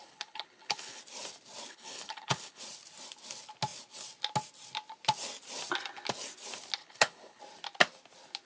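Rubber brayer rolling white gesso back and forth over textured craft card: repeated rubbing strokes, roughly one a second, with sharp clicks among them.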